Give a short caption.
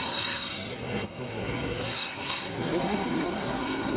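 Woodworking machines cutting and sanding the edges of a plywood panel: a jointer planing the edge.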